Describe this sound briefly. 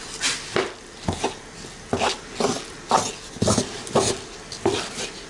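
Hands working couscous grains in a wooden bowl.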